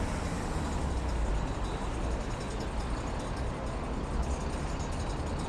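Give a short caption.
Busy city street traffic: a steady rumble of cars and buses going by.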